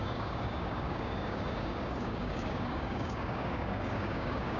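Airbus A380 coming in to land: steady jet noise from its four turbofan engines, with a faint high whine that slowly falls in pitch.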